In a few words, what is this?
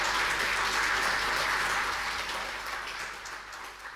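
applause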